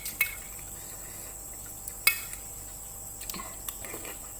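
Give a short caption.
Metal spoon and fork clinking and scraping against a ceramic plate of noodle soup, in scattered sharp clinks with pauses between, along with slurping of noodles and broth.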